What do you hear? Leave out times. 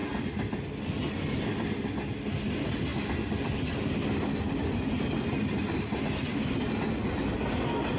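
Empty flat wagons of a freight train passing close by: a steady, continuous noise of steel wheels running on the rails.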